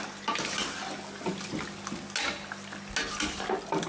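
Beef pieces frying in hot oil in a steel pressure cooker while a metal ladle stirs them, scraping and clinking against the pot at irregular moments. This is the browning (bhunai) stage of the meat.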